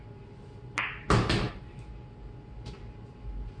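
Pool balls knocking on the table as the cue ball draws back after a draw shot: a sharp click about a second in, a louder knock just after, and a faint click later.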